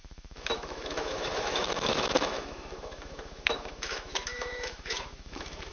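Electric sewing machine stitching a seam through folded cotton fabric, running for about two seconds, then stopping with a few sharp clicks.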